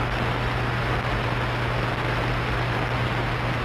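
Wind tunnel fan running, a steady rushing of air with a constant low hum from its drive motors.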